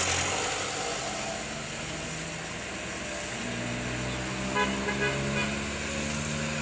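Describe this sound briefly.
Diesel engines of loaded dump trucks running as they drive along a dirt road, the engine note shifting in pitch several times.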